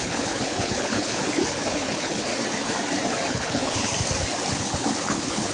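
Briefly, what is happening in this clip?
Bare feet squelching in soft, wet mud: many small, irregular wet squishes and sucks as the feet press and shift, over a steady hiss.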